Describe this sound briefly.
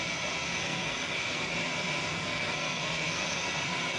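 Airbus A320-family airliner's turbofan engines running at low taxi power as the jet rolls slowly onto its stand: a steady rushing sound with a thin high whistle, growing slightly louder as it comes nearer.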